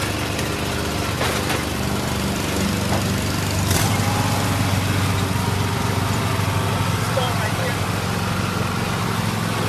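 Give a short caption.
Husqvarna riding lawn mower's engine running steadily at an even pitch while it is driven, its cutting blades not yet engaged.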